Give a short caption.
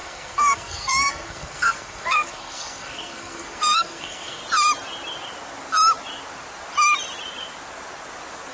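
Grey butcherbird calling: about a dozen short, clear notes at uneven intervals, some in quick pairs, several with a slight upward slide.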